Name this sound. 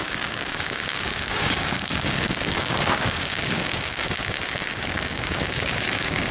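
campfire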